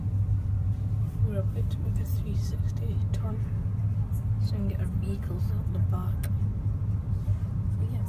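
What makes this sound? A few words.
ferry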